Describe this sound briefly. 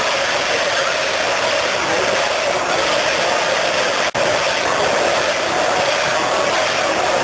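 Large crowd: a steady wash of many voices at once, with no single voice standing out.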